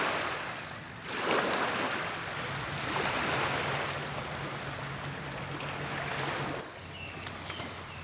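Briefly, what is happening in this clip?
Small waves washing in against a shallow shore in slow swells, with a low steady hum for a while.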